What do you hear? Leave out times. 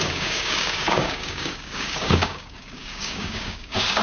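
Ice cubes poured and shaken out of a plastic bag into a tub of water and cucumbers, making a rattling, crunching clatter.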